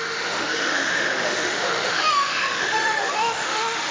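Pack of radio-controlled dirt-oval race cars running laps together, their motors making a steady whine whose pitch rises and falls as the cars go through the corners.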